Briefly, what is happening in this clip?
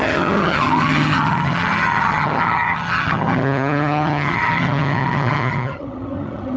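Hill-climb race cars run flat out one after another: a Mk1 VW Golf racer, a BMW E30 and a Honda Civic TCR. The engines sit high in the rev range and step through gear changes.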